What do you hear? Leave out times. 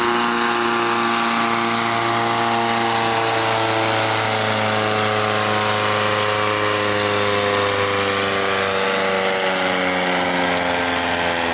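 International tractor's diesel engine running flat out under full load as it pulls a weighted sled.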